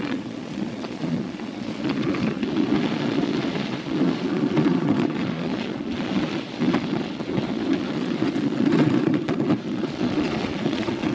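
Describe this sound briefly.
Dog sled runners sliding over a packed snow trail: a steady rumbling hiss with small crackles, picked up by a camera riding on the sled, with some wind on the microphone.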